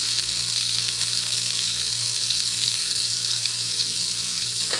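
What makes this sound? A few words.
frying pan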